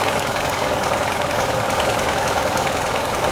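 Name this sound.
engine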